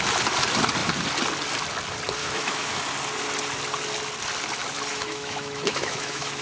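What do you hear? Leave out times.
Close, steady splashing and fizzing of a dense school of mullet at the water surface, starting suddenly.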